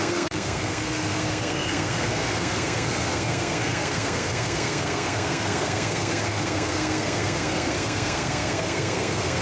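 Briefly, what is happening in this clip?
Steady rushing of the Rain Vortex, Jewel Changi Airport's indoor waterfall, pouring from the dome into its basin.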